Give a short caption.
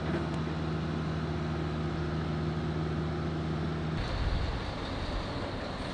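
Scania semi-truck's diesel engine running at a steady idle.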